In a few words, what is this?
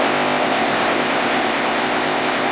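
waterfall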